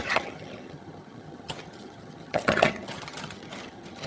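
A fork knocking and clicking against a plastic mixing bowl as seasoned chicken pieces are moved in it: a few separate knocks, one just after the start, one near the middle and a quick cluster about two-thirds through.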